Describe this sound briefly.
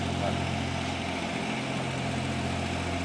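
An engine running steadily at idle: a constant low hum that holds the same pitch and level throughout.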